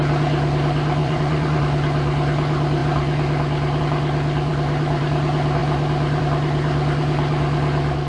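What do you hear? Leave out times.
Mercedes-Benz W204 C63 AMG's 6.2-litre V8 (M156) starting.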